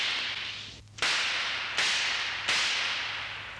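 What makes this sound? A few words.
cracks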